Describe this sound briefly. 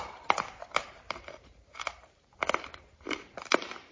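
Close-up crunching and chewing of a hard chunk of eating clay.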